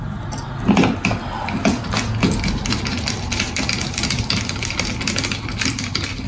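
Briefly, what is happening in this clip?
A screwdriver turning the muffler screws on a Homelite XL chainsaw engine, with metal parts handled.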